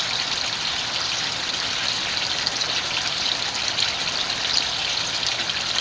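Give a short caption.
Water spilling steadily over the lined edge of a garden pond into a lower pool, a constant unbroken splashing.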